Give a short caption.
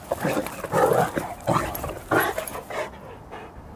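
Two dogs, a young Cane Corso and a Rhodesian Ridgeback, play-fighting.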